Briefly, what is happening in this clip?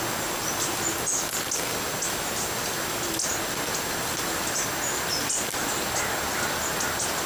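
Small backyard songbirds calling.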